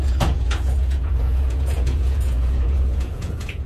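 Passenger lift car moving with a steady low rumble that stops a little over three seconds in as the lift arrives, with a single knock about half a second in.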